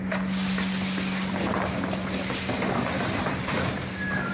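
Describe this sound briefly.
Rustling and crinkling of a large woven polypropylene big-bag fabric being handled and spread out, with a few sharp clicks, over a steady low hum.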